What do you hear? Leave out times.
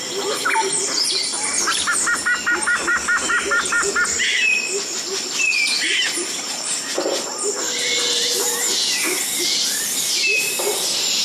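Tropical rainforest birds calling.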